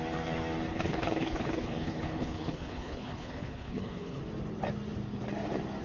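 Motorcycle engine running with road traffic around it; the engine note shifts about three and a half seconds in.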